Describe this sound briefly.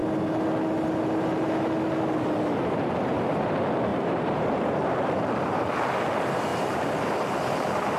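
Electric motor and propeller of a homemade RC plane in flight: a steady drone held at one pitch over a constant rush of air.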